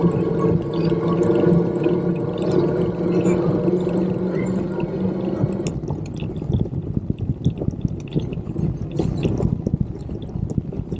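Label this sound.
machine hum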